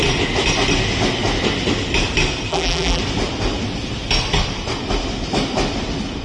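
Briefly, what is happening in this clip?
Odakyu Line electric commuter train running past.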